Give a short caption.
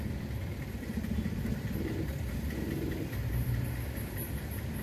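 Motor vehicle engine running steadily, with a low rumble.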